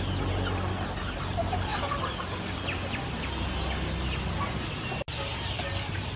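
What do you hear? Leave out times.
Chickens clucking on and off in a farmyard.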